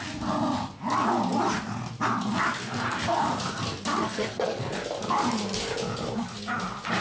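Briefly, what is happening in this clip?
Jack Russell terriers growling and barking as they play tug-of-war with a fabric toy, a continuous rough racket with no pauses.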